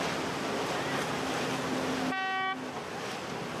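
A steady wash of waves, wind and boat engines, broken a little past halfway by one short horn toot, about half a second long.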